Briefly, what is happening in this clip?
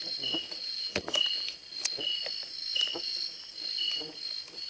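Night insects calling: a steady high-pitched trill of crickets or katydids.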